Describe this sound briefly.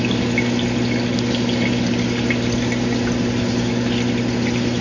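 Aquarium pump humming steadily under a continuous trickle and bubbling of water.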